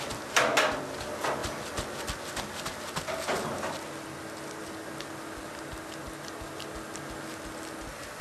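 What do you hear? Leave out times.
Rice cake shop work sounds: irregular knocks and clicks of tools and trays being handled.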